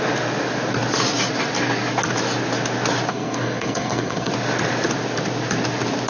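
Typing on a MacBook Pro laptop keyboard: faint, irregular key clicks.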